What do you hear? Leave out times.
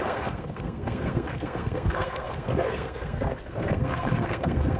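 Choppy waves splashing and slapping against the hull of a small wooden outrigger boat, with wind buffeting the microphone.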